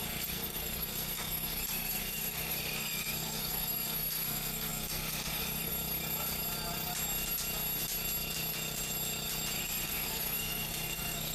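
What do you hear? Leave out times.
Stacked wooden pallets burning in a live-fire burn room: irregular crackling and popping over a steady hum, with brief high-pitched tones coming and going.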